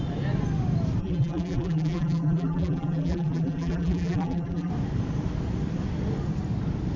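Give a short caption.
Busy city-street traffic: motorcycles and cars running past, with passers-by talking.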